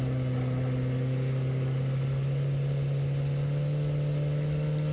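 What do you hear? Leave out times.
Four-cylinder engine of an IMCA Sport Compact dirt-track race car running hard, heard from inside the cockpit.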